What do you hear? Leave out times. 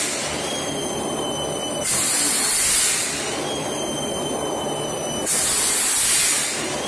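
630-ton K8538 hot-forging crank press cycling.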